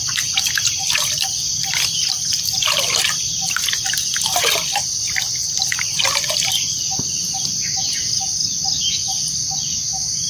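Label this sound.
pouring water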